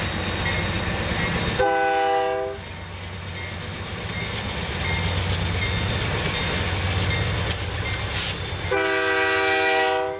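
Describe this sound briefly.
Canadian National GE C44-9W and C40-8M diesel-electric locomotives passing close by, their engines running under load.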